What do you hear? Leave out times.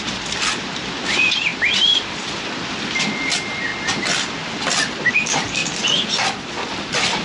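Bricklaying at a wall: irregular sharp taps, knocks and scrapes of trowels and bricks on the wall as bricks are laid and bedded in mortar.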